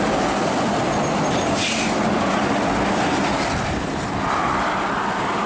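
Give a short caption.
Heavy diesel trucks hauling loaded grain trailers, their engines pulling under load with tyre and road noise.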